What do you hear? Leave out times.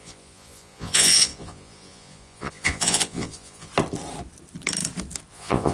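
Socket ratchet wrench clicking in repeated short bursts as it is swung back and forth, turning the bolt of a homemade rivet-nut setting tool to compress a rivet nut into a steel tube.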